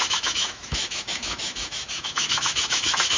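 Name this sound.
eraser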